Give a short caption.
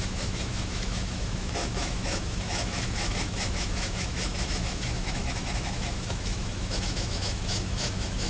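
Pencil scratching on sketchbook paper in many short strokes.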